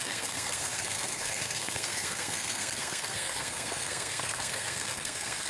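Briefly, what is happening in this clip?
Jet of water from a pipe falling and splashing steadily into a pond, a constant pouring rush with no breaks.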